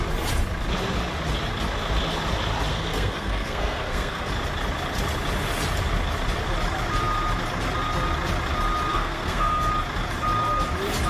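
Yale forklift's engine running, with its reversing alarm starting about six and a half seconds in: a single high beep repeating evenly, about three beeps every two seconds.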